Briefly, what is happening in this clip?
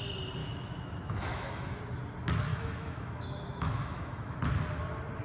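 A basketball bouncing on a hardwood gym floor: about seven separate thuds at uneven intervals, each echoing through the large hall.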